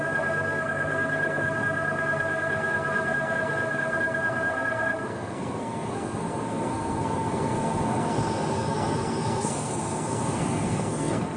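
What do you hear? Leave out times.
Toyama Chihō Railway 10030-series electric train standing at a platform.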